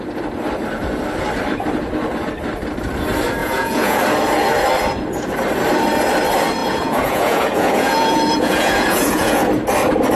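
Diesel locomotive running as it rolls slowly along curved track, growing louder as it draws near. Its steel wheels squeal on the curve in thin high tones that come and go, strongest near the end.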